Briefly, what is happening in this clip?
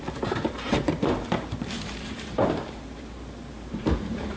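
Foil-wrapped Panini Prizm baseball card packs crinkling and rustling as they are pulled out of their cardboard hobby box and stacked, with a scatter of sharp crackles and light taps.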